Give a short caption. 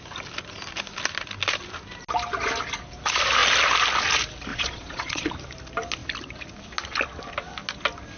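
Hands washing vegetables in a steel basin of water: splashing, trickling and dripping as leaves are handled.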